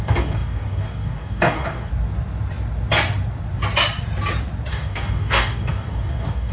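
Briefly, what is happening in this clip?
Kitchen clatter: about a dozen separate knocks and clinks of cookware or cupboard doors, irregularly spaced, over a steady low rumble.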